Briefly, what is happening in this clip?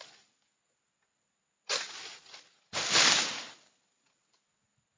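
Long-pole harvesting sickle cutting at an oil palm's crown.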